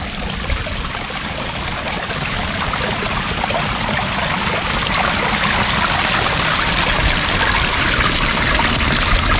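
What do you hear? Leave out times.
Small waterfall splashing and trickling over layered rock slabs, a steady rush of water that grows gradually louder.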